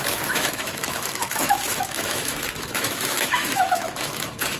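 Foil potato-chip packets crinkling and rustling in the hands, with many small clicky crackles as they are torn open and handled. A few short, high chirps sound over it.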